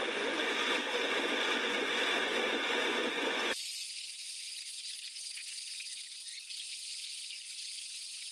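Shallow water sloshing and churning around dolphins, a steady rushing noise; about three and a half seconds in it cuts abruptly to a thin, high hiss with the low end gone.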